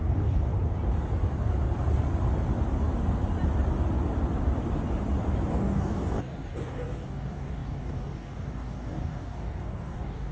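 City street sound with steady traffic noise. About six and a half seconds in it cuts abruptly to a quieter stretch of the same kind of sound.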